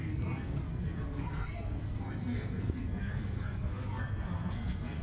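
Indistinct chatter of several people's voices, none clear enough to make out, over a steady low rumble.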